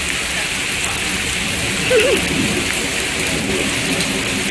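Steady rain falling, an even hiss with a few faint drip ticks. About two seconds in there is a short, wavering low voice-like call.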